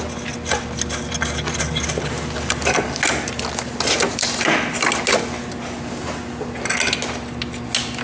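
Irregular metal clicks and taps of screws and a wrench as an amplifier is bolted into its mounting bracket, with a cluster of sharper clicks about three to five seconds in.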